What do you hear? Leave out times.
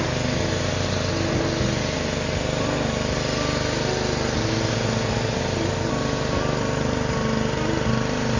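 Gas-engine Honda pressure washer running steadily, with the hiss of the water jet from the spray wand hitting chair fabric.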